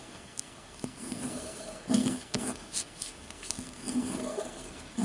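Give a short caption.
Calligraphy fountain pen's metal nib scratching across paper in short, irregular strokes as letters are written.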